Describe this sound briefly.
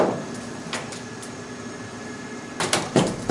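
Heavy steel clanking and banging, about a dozen irregular hits with short ringing tails, from a steel scoring-pylon section being handled on a crane hook. A mobile crane's engine runs steadily underneath.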